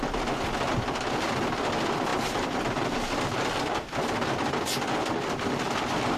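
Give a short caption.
Heavy rain falling steadily in a dense patter of drops.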